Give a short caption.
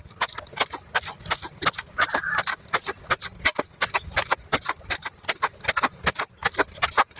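Wet cement mortar sliding and pouring out of a plastic bucket into a plastic basin.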